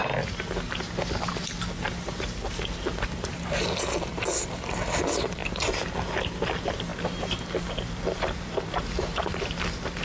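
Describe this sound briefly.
Close-miked eating sounds: wet chewing, lip smacks and bites of braised meat, with small clicks and rustles from plastic-gloved hands tearing the food apart. A faint steady hum runs underneath.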